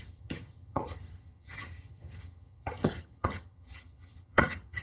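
A wooden spoon stirring chopped onion and ground spices in a terracotta tagine dish: soft scraping with irregular knocks of the spoon against the clay, the sharpest near the end.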